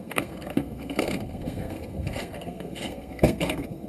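Water lapping against the hull of a small open boat, with a few light knocks and clicks, the loudest about three and a half seconds in.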